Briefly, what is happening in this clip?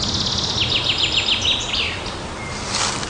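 A songbird singing.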